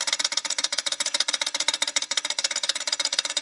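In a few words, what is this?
Stirling engine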